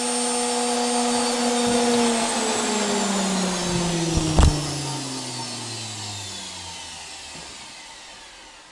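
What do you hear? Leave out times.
A 200-watt electric motor driving a washing-machine motor rebuilt as a generator runs with a steady hum and high whine.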